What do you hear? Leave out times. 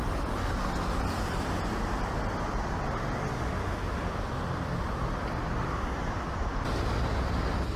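Steady road traffic passing close alongside: car, bus and truck engines with tyre noise.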